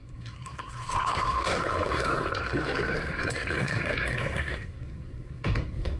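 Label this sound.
pouring tea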